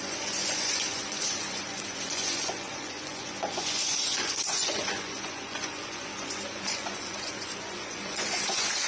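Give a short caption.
Parts of a KDK YU50X industrial wall fan being handled during assembly: a few sharp clicks and knocks of the plastic and metal parts, with short bursts of clatter and rustling in between.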